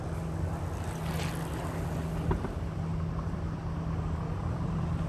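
Steady low rumble of street traffic, with a brief hiss about a second in and a faint click a second later.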